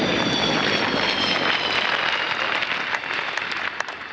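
Twin jet engines of the MiG-29M OVT fighter, Klimov RD-33 turbofans, running down during the landing roll. A steady rush of jet noise carries a high whine that slowly falls in pitch and fades. A few scattered handclaps start near the end.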